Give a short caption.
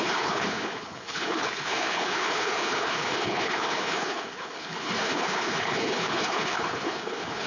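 Small waves breaking and washing up on a sandy shore at close range.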